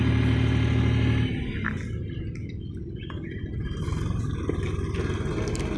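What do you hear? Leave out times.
Mahindra 275 tractor's diesel engine running, its note swelling and easing off several times.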